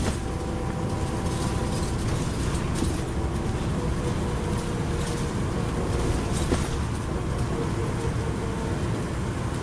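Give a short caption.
Cummins ISL9 diesel engine and drivetrain of a NABI 40-SFW transit bus, heard from inside the cabin near the back while cruising at highway speed: a steady low rumble with light rattles.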